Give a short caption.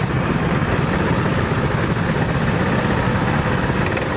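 Mini bike engines running steadily: the small engine of the bike being ridden, close under the handlebars, with several other mini bikes running just ahead.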